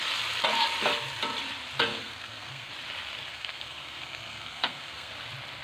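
Water spinach sizzling as it stir-fries in a wok, with a spatula scraping and knocking against the pan several times in the first two seconds. The sizzle carries on alone after that, with one sharp click later on.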